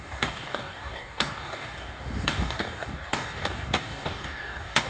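Aerial firework shells of a rapid-fire starmine barrage bursting, about eight sharp bangs at uneven intervals over a low rumble.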